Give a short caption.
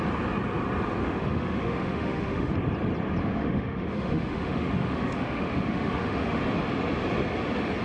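Boeing 737 jet engines running steadily as the airliner rolls slowly along the runway after landing: a continuous rumble and roar with a faint steady whine.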